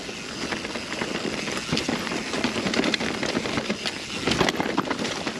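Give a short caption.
Mountain bike being ridden downhill over a rough trail: a continuous rush of tyres on dirt and rock, with the bike rattling and knocking over bumps.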